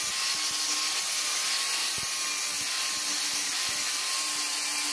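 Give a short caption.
An angle grinder with a flap disc runs steadily, sanding the wooden blade of a cricket bat.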